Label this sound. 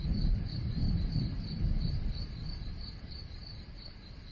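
cricket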